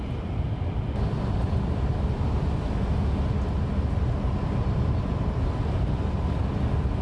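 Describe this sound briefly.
Hayabusa shinkansen bullet train running at about 314 km/h, heard inside the passenger cabin.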